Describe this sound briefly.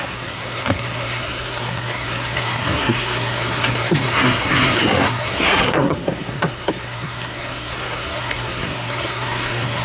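Hands rummaging in a wooden chest: objects knocked and shifted against the wood in two bursts of clattering knocks, over a steady soundtrack hiss.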